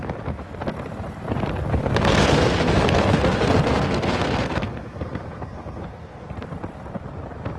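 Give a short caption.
Wind buffeting the microphone of a camera riding on a moving street go-kart, mixed with the kart's engine and tyre road noise. The rush swells in three long surges and eases off between them.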